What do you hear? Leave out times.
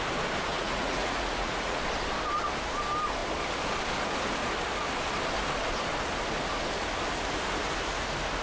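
Sea waves washing on a shore: a steady rushing wash that swells and eases gently.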